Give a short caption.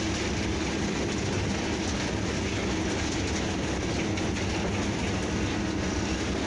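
Cab of a moving Hitachi PHA-20 diesel-electric locomotive: the diesel engine runs steadily under the clickety-clack of the wheels on the track.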